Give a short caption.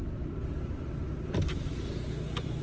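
Car running at low speed, heard from inside the cabin: a steady low rumble of engine and road noise.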